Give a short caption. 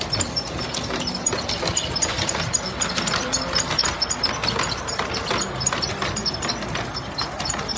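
Large-scale model train running around its track, its wheels clicking over the rail joints in an irregular patter over a low running rumble.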